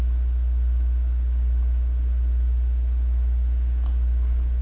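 Steady low electrical hum with faint even overtones, with no speech; a faint click sounds about four seconds in.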